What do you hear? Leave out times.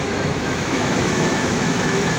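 Diesel engine of a loaded fuel tanker truck running hard as it labours on a muddy dirt road, its rear wheels churning up dust.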